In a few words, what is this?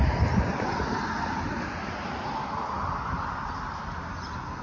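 car liftgate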